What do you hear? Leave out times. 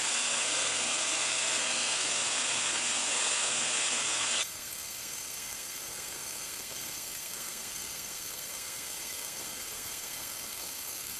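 Scroll saw running with its blade cutting through 6 mm plywood.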